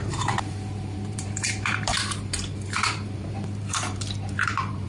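Eggs being cracked against the bowl and dropped into creamed butter and sugar: a series of faint, sharp shell cracks and taps spaced irregularly about a second apart.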